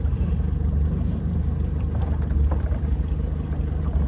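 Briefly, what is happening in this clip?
Small boat's outboard motor running at low speed with a steady low hum as the boat moves off the bank.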